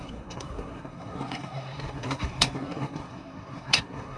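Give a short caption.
Hex key and bolts clinking against a Tektro mechanical disc brake caliper as its mounting bolts are threaded back in by hand: a scattered series of sharp metallic clicks and taps.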